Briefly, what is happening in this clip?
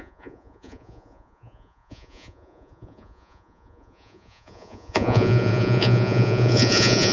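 Wood lathe: a few faint clicks of handling.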